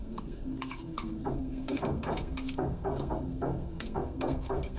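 A spoon scraping and knocking thick ground dal batter out of a mixer-grinder jar into a steel bowl: a run of short clinks and scrapes, quickest in the middle, at about four a second.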